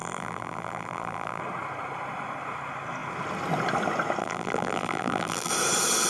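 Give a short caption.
Scuba diver breathing through a regulator underwater: a few sharp hissing inhales and rumbling, bubbling exhales over a steady background hum.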